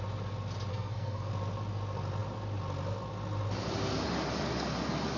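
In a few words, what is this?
excavator engine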